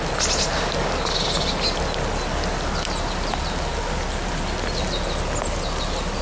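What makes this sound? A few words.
ambience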